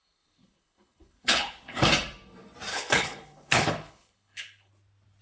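Metal pans clattering and knocking against each other as they are pulled from a kitchen drawer: several loud, ringing clangs, one after another. A low steady hum starts a little over two-thirds of the way in.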